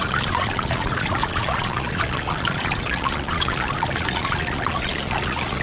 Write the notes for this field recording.
Recording from bank of Perunque Creek in Quail Ridge Park